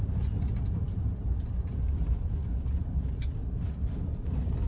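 Steady low rumble of a vehicle driving on a gravel dirt road, heard from inside the cab. Scattered faint ticks and rattles sound over it.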